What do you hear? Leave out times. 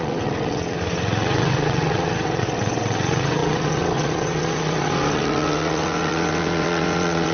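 Dayton 5000 W generator's 11 hp Briggs & Stratton engine running fast.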